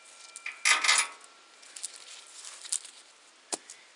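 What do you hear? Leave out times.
Steel roller drive chain rattling and clinking in irregular bursts as it is handled and pulled off a go-kart's engine and axle sprockets.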